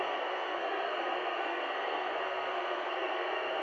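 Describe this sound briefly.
Handheld Yupiteru multi-band scanner receiving the 145.800 MHz FM downlink. For about the first two-thirds, an unclear voice sits buried in heavy radio noise.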